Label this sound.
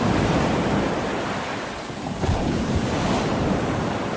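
surf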